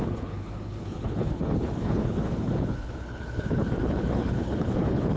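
Motorcycle engine running as the bike rolls along, mixed with wind noise on the microphone.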